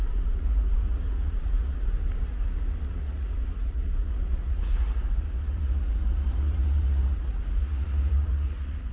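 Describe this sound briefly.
Street traffic.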